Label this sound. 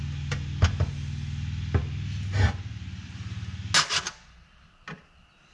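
cordless drill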